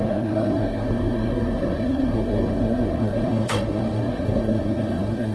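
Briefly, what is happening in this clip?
Electric train running slowly out of a station, heard from the driver's cab: a steady electrical hum over low rolling rumble.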